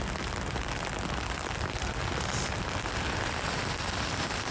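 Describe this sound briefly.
Steady rain falling, an even hiss scattered with small drop ticks.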